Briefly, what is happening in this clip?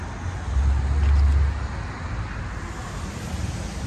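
Road traffic going by, a steady rumble with tyre noise.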